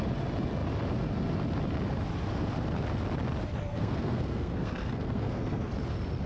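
Rock buggy's Chevy 5.3 LS V8 running loud and steady, with wind buffeting the microphone.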